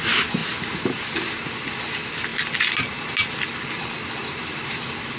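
Cat chewing and tugging at a whole grilled sardine: a scatter of small crisp crunches and clicks, thickest a little over two seconds in, with a few soft knocks.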